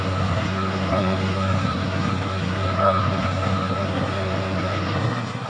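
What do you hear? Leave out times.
Komatsu hydraulic excavator's diesel engine running steadily, with a steady high whine over it.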